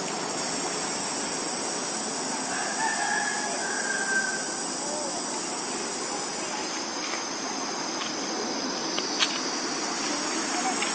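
Forest ambience with a steady high-pitched insect drone, and a faint rooster crowing about two and a half to four and a half seconds in. A single sharp click comes near the end.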